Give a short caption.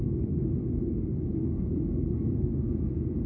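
Boeing 737-800 cabin noise heard from a window seat over the wing: a steady, mostly low-pitched mix of the CFM56-7B turbofans and rushing air as the jet climbs out after takeoff.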